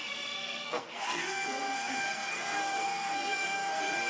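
Vendo Vue 40 beverage machine's delivery arm running under its drive motors on a test vend after a Y-motor replacement, giving a steady motor whine. About a second in there is a click, and the whine restarts with a short swoop in pitch before running steady again.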